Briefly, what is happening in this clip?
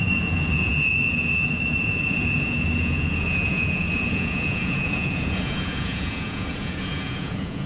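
CSX double-stack intermodal freight train rolling past, its wheels rumbling steadily on the rails.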